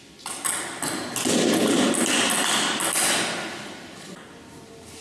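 Table tennis rally: a few sharp clicks of the ball off bats and table, then a loud sudden sound about a second in that rings on and fades through the hall.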